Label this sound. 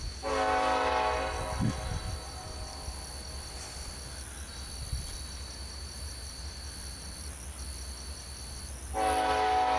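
train horn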